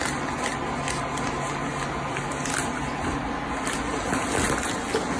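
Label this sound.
snack bag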